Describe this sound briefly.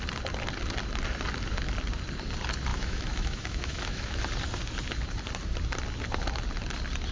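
Steady rain falling, with many small scattered drop ticks over a hiss and a low rumble underneath.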